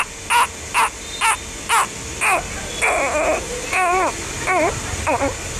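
A mallard duckling peeping over and over: loud, short, high calls that fall in pitch, about two a second, with a quicker run of chirps in the middle.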